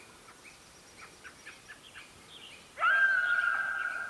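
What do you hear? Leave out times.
Coyote calling.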